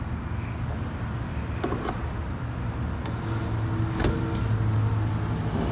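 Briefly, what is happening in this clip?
A steady low hum with a few faint clicks and taps.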